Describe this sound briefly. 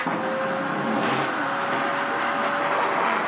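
SHARP EC-KP7F stick vacuum running with a steady motor whine and rush of air while a thin cloth dress is sucked against its nozzle.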